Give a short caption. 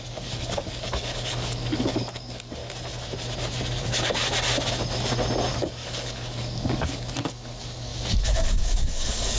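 Stiff brush scrubbing a boat's PVC rub rail with soapy water, in irregular scraping strokes over a steady low hum.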